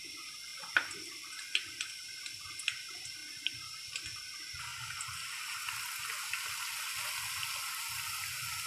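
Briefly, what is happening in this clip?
Metal spoon clicking now and then against the bowl as chicken is scooped from the batter.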